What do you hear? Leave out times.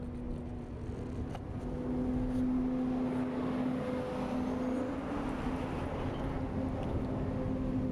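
A motor vehicle's engine going by.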